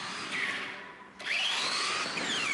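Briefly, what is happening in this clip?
Remote-control model cars running on carpet, their motors whining up and down in pitch as they accelerate and slow.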